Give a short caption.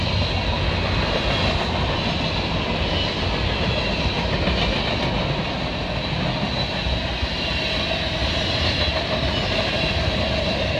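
Canadian National manifest freight train's cars rolling past close by: a loud, steady noise of steel wheels running on the rails.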